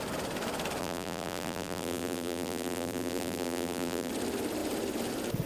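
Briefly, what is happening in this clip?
UH-60 Black Hawk medevac helicopters running: steady rotor and turbine noise.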